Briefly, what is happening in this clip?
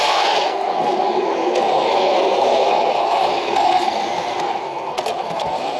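Traxxas Slash 4x4 VXL RC truck's brushless electric motor and drivetrain whining, the pitch climbing and dropping again and again as the truck speeds up and slows down, with tyre noise on concrete.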